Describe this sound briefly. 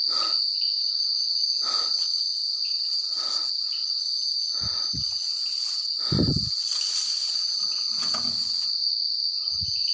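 Night insects chirring in a steady, unbroken high-pitched drone. Irregular soft knocks sound over it.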